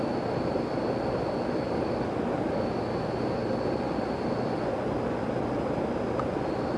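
Steady rumbling background noise with a faint high-pitched whine that drops out twice and comes back.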